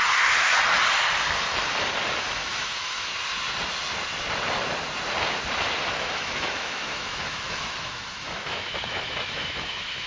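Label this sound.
jet engine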